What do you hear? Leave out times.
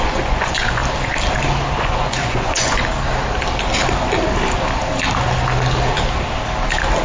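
A person chewing and eating nasi Padang (rice with rendang), with irregular wet smacking clicks of the mouth.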